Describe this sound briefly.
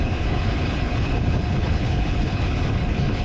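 Farm tractor running steadily at working speed, a loud rumbling drone with several steady whines on top.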